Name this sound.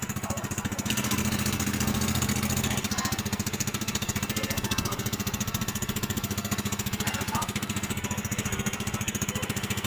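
boat engine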